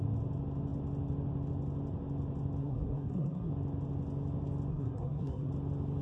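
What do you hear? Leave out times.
A NABI 45C-LFW articulated transit bus running, heard from inside the passenger cabin. Its Cummins Westport ISL G natural-gas engine makes a steady low drone whose pitch does not change.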